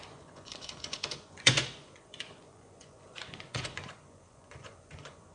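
Computer keyboard being typed on: short clusters of key presses, with one louder keystroke just before one and a half seconds in.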